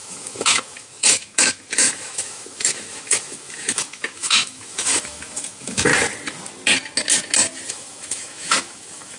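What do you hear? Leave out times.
Irregular sharp metallic clicks and clinks from a long socket spanner working the clutch centre nut on a Hero Honda HF Deluxe engine's clutch assembly.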